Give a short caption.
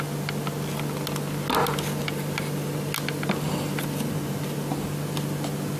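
A steady low hum under scattered light clicks and taps.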